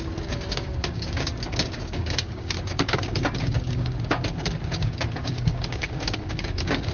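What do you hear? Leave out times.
Heavy storm precipitation pelting the car's roof and windshield, a dense, unbroken patter of sharp hits heard from inside the cabin, over the low rumble of the car moving.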